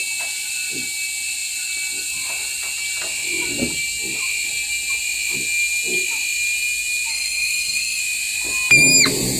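Pigs grunting softly at first, then two short, loud, high squeals about eight and a half seconds in, followed by louder grunting. A steady high-pitched drone runs underneath.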